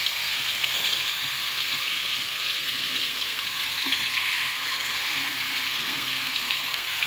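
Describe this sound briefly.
Marinated chicken pieces sizzling in hot butter and oil in a nonstick frying pan as they are laid in one by one.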